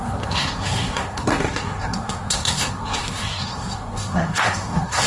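A paperback picture book being handled and its page turned by hand: faint paper rustles and soft taps, the loudest a little before four and a half seconds in.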